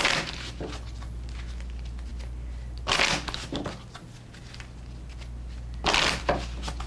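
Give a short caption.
A person breathing close to a clip-on microphone.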